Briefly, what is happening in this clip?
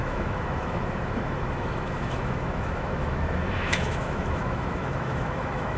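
Steady low hum of city traffic.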